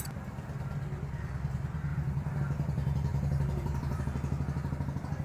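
A motorcycle engine running with a low, pulsing note that grows louder through the middle and eases off near the end.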